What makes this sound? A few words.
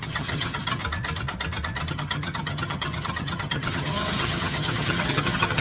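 diesel engine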